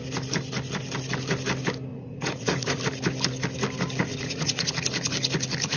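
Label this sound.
wire brush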